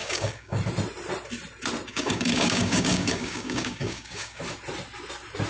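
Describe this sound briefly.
Vinyl contact paper being handled.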